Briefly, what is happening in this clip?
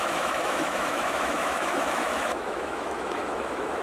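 Shallow river rushing over rocks: a steady wash of flowing water.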